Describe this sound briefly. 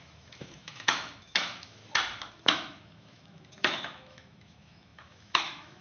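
Baby walker rolling on a hard floor: its small plastic wheels and metal frame clatter, with many sharp clicks and knocks as it moves and bumps.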